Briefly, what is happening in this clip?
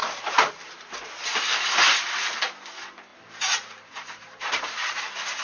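Cardboard packaging being handled and pulled off a boxed appliance.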